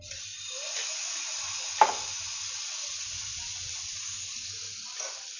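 Puda batter poured onto a hot nonstick tawa and spread with a ladle, sizzling. The hiss starts suddenly a moment in and slowly fades, with one sharp tap about two seconds in.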